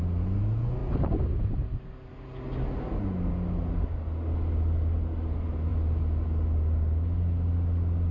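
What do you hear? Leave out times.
A small car's engine heard from inside the cabin with the windows open.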